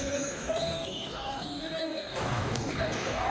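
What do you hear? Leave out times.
Basketball game sounds echoing in a gym: a ball bouncing on the hardwood, short high sneaker squeaks, and players' voices calling out.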